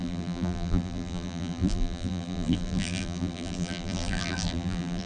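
Water gently sloshing and dripping, with a few light clicks and knocks scattered through.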